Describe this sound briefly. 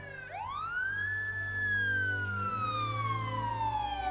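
Fire apparatus siren wailing: it climbs quickly.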